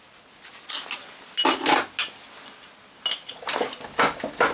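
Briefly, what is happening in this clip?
Irregular metallic clinks, taps and scrapes as a thin metal strip for a homemade heatsink is bent and worked in a steel bench vise with pliers.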